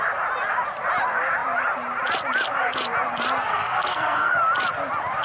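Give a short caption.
Many sled dogs yelping and howling together in overlapping, wavering calls: the excited noise of dog teams straining to run at a race start.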